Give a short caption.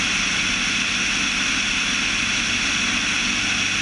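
Light propeller aircraft's engine and propeller running steadily in cruise, picked up by a camera mounted on the airframe along with the rush of the airflow.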